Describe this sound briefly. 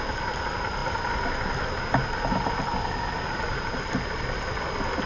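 Underwater ambience picked up by a camera over a seagrass bed: a steady hiss with a faint constant high whine and a few scattered clicks.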